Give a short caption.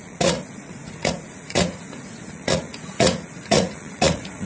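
Brass Daerim 105 kerosene pressure stove burner hissing steadily.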